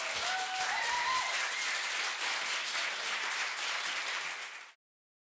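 Audience applauding steadily, ending abruptly about five seconds in.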